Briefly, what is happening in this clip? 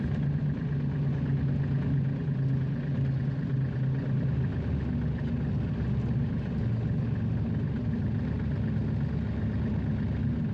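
Hunslet narrow-gauge diesel locomotive's engine running steadily as it hauls along the track, heard from the cab.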